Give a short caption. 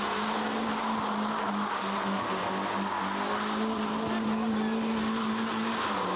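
Car engine held at high revs while its tyres spin and squeal, as in a burnout or drift; loud and continuous.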